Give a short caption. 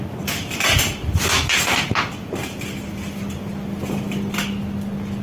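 A quick cluster of sharp clicks and knocks.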